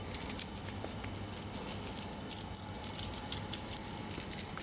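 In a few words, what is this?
kitten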